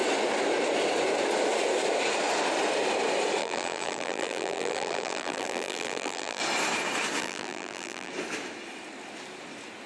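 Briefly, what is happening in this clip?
Container freight train's wagons rolling past at close range, a dense steady rumble of wheels on rail.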